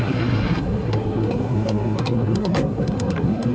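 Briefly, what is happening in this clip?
Steady road noise of a car driving on a wet, slushy highway: a low engine drone under tyre hiss.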